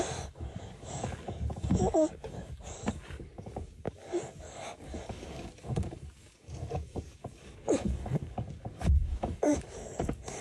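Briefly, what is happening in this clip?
Baby breastfeeding, with irregular soft clicks of suckling and swallowing and short breaths through the nose.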